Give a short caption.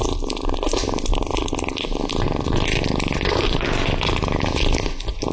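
Kitten eating raw steak: continuous wet chewing, licking and tearing at the meat with many small clicks.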